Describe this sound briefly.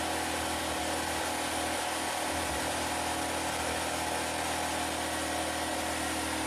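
Portable generator engine running at a steady speed, with no change in pitch or level.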